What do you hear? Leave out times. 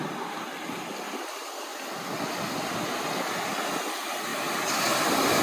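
Ocean surf and water washing around a phone held at the waterline, with wind on the microphone.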